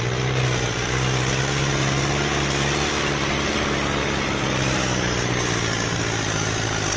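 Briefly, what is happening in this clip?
Mahindra Arjun 605 tractor's diesel engine running steadily under heavy load while dragging a disc harrow through soil.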